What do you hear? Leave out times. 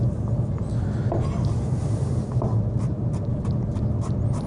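Chef's knife chopping and mincing garlic on a wooden cutting board: many light, quick knocks of the blade on the board, with a few louder knocks, over a steady low hum.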